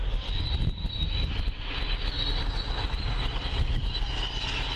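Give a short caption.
Heavy machinery running steadily: a loud, constant low rumble with a high-pitched whine over it.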